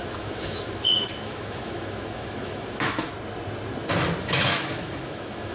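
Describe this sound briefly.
A large metal cooking pot with its lid being handled and lifted off a glass-top stove: a few sharp metal knocks and clanks.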